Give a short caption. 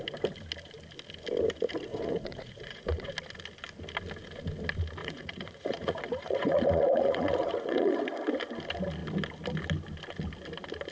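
Underwater.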